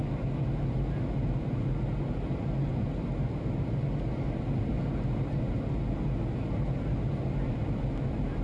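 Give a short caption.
Airplane cabin noise in flight: the engines and airflow make a loud, steady, deep rumble and rush, heard from inside the cabin.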